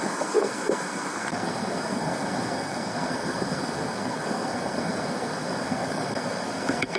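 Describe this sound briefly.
Hammer driving nails into weathered wooden boards of a box fish trap.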